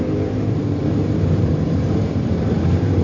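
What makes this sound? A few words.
motorcycle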